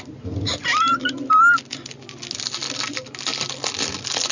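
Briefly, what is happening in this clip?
Hands handling plastic and foam packaging, which crinkles and rustles with small clicks.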